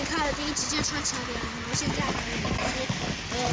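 A voice speaking briefly, then scattered light clicks and knocks.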